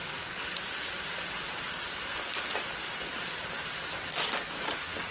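Chicken pieces sizzling in a wok: a steady hiss with occasional sharp crackles, a cluster of them near the end.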